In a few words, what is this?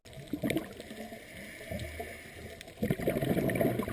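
scuba bubbles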